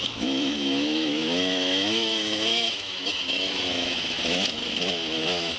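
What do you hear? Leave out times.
Enduro motorcycle engine heard from on board, revving hard and falling back over and over as the rider opens and closes the throttle.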